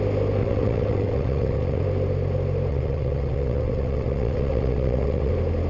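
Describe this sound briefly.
Robin DR400's four-cylinder piston engine and propeller idling steadily, heard from inside the cockpit.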